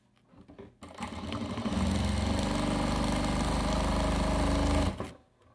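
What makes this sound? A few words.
sewing machine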